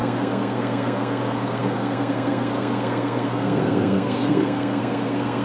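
Steady whir of a running fan with a low, even hum under it.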